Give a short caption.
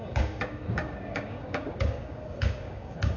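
Heavy cleaver chopping into a yellowfin tuna head on a wooden chopping block: a run of sharp chops, each with a dull thud, a handful of heavy blows and lighter knocks in between.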